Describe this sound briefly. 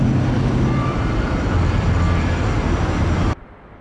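Loud, steady noise of shipyard machinery and heavy vehicles.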